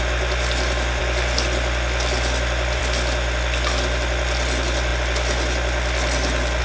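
KitchenAid Classic tilt-head stand mixer running steadily at low speed, its flat beater turning through thin molasses batter.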